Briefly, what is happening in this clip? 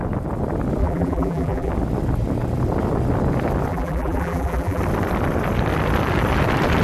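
1992 Kawasaki Zephyr 550's air-cooled inline-four running while under way, mixed with wind rushing over the microphone.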